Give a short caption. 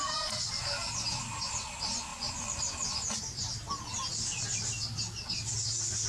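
Outdoor yard ambience: chickens clucking on and off over a steady, high, pulsing chorus of chirping insects.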